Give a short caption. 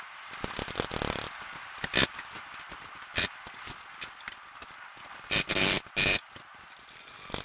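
Hand tools clicking, rattling and scraping on metal fittings while a steering rack is unbolted from a car chassis.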